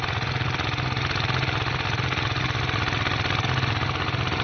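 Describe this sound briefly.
Two-wheel walking tractor's single-cylinder diesel engine running steadily under load while ploughing soil.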